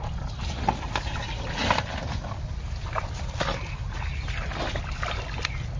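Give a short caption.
Steady low rumble with scattered small clicks, rustles and squelches as a person wades in paddy mud and handles a metal basin of live crabs.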